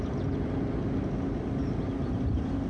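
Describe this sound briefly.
DAF XF 460 Euro 6 tractor unit's straight-six diesel engine idling steadily.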